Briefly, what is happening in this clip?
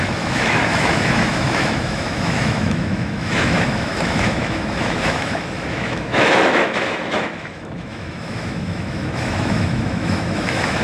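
Hurricane wind and storm surf.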